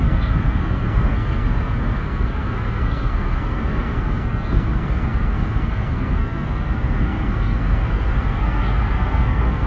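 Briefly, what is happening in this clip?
Steady outdoor rumble of nearby road traffic.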